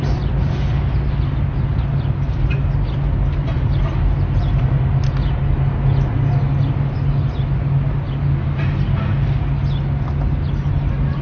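Kittens crunching dry cat food, a run of short, scattered clicks, over a steady low hum.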